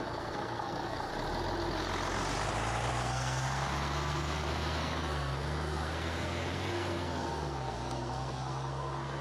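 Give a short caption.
Wind and riding noise on an action camera's microphone.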